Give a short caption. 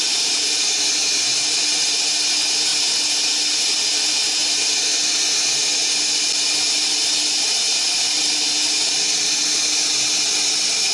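CNC router spindle running at high speed while its fine bit engraves characters into a flat board: a steady, high-pitched whine with no let-up.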